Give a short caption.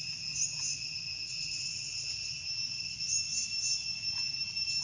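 Steady high-pitched drone of insects.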